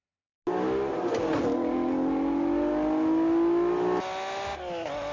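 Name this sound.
car engine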